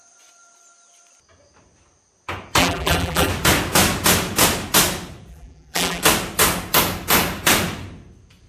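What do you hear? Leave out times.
Scattered light knocks, a few chicken clucks and a steady high insect drone.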